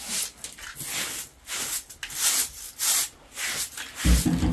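Short hand broom sweeping a floor in brisk strokes, about one and a half a second, with a low thump near the end.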